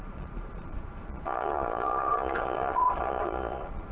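VHS tape playback: low hum and faint tape hiss, then about a second and a half in a band of static-like hiss starts, with a short beep in the middle and a shorter, louder blip about a second later.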